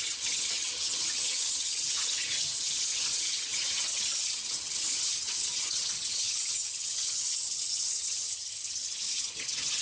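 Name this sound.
shower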